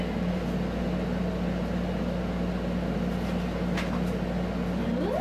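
Steady low hum of room background, with a faint click about four seconds in.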